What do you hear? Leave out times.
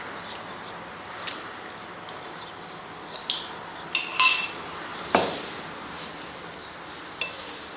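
Cutlery and dishes clinking now and then: about a dozen irregular taps, some with a short metallic ring.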